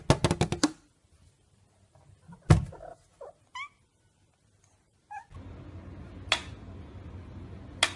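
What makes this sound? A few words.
metronome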